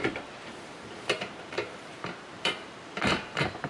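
Wire door of a plastic dog kennel being swung shut and latched: a string of sharp clicks and rattles, the two loudest close together near the end.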